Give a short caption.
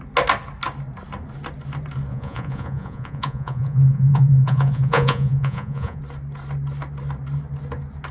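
Small screwdriver clicking and tapping on the screw terminals of an alarm control panel as wires are fastened: sharp, irregular clicks, some in quick runs of several, over a low background hum.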